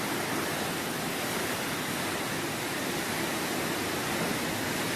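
Heavy rain and wind of a tropical cyclone, a steady, even hiss.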